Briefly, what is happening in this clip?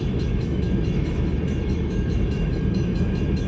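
Freight train of tank cars rolling past a grade crossing: a steady low rumble of wheels on rail, heard from inside a car.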